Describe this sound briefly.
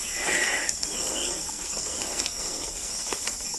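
Steady high-pitched drone of insects.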